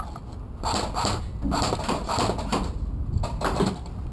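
Airsoft guns firing in short volleys of sharp cracks: about four groups of two or three shots.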